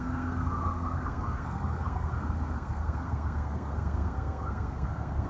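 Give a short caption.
Emergency vehicle siren in the distance, first in a slow rising and falling wail.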